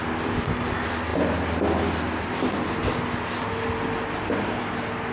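Whiteboard eraser rubbing across a whiteboard in repeated strokes, wiping off marker writing, with a few light knocks.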